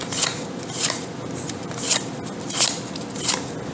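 Magic: The Gathering cards slid one at a time off the front of a hand-held stack, each giving a soft papery snap, seven or so in a row at a little over one a second.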